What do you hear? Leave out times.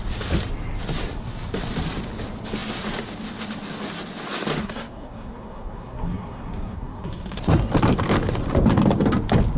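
Thin plastic shopping bags crinkling and rustling, and plastic drink bottles being shifted on a van's cargo floor.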